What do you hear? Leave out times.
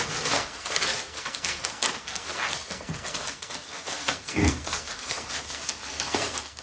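A litter of young puppies scuffling about, with many small clicks and scratches and a few faint puppy sounds.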